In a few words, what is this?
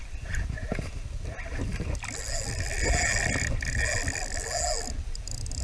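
fishing reel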